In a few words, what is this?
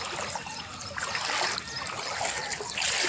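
footsteps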